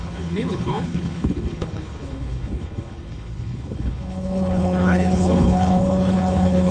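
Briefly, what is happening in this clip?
A vehicle engine running steadily.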